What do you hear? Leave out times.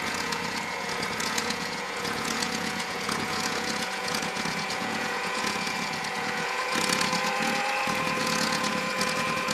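Electric hand mixer running steadily, its motor whine holding a few even tones that waver slightly as the beaters work.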